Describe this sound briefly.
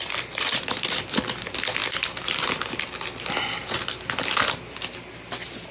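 Cardboard trading cards being flipped through and sorted by hand.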